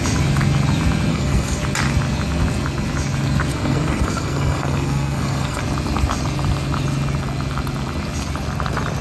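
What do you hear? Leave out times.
Water boiling in a small pan of leafy greens, with a steady bubbling crackle and scattered pops; the pan is heated by current from a rewired microwave transformer.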